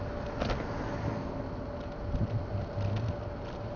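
Rumbling road and wind noise from an electric scooter on the move, with a steady faint whine and a sharp click or rattle less than a second in.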